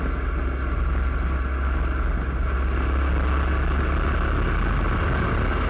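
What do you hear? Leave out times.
Motorcycle riding at highway speed: loud, steady wind rush buffeting the microphone, with the motorcycle's engine and road noise underneath.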